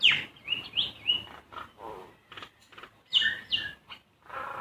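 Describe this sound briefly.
Common myna calling at close range: a rapid jumble of short clicks, chirps and whistles.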